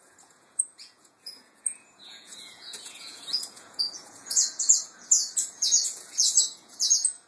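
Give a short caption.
Domestic canaries chirping and singing.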